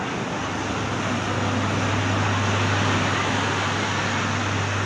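Bangladesh Railway passenger train rolling along the platform: a steady rumbling noise of the moving coaches with a low steady hum that strengthens about one and a half seconds in.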